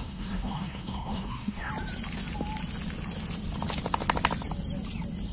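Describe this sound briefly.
Steady high-pitched insect chorus, crickets shrilling without a break.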